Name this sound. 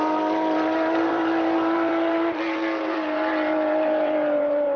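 rally car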